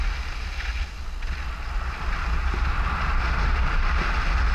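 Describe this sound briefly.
Wind buffeting the microphone over a steady hiss and scrape of edges sliding on groomed snow during a continuous downhill run, the hiss swelling and easing with the turns.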